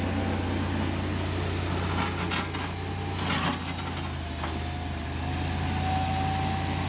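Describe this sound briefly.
Bobcat MT52 mini track loader's diesel engine running steadily.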